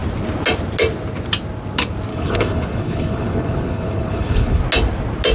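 Torque wrench clicking as the brake caliper bolts are tightened to 33 foot-pounds. A loud pair of sharp clicks comes about half a second in and another near the end, with fainter ticks between them.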